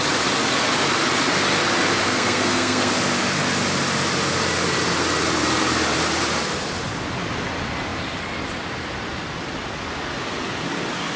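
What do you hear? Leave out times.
Street ambience with a small car's engine running as it drives toward the camera.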